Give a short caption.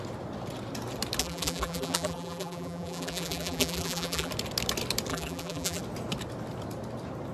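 Fast typing on a computer keyboard with round keycaps.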